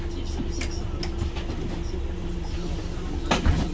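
Scania OmniLink bus's biodiesel engine idling, heard from inside the cabin as a steady low rumble with a constant tone over it. Two sharp knocks come close together about three and a half seconds in.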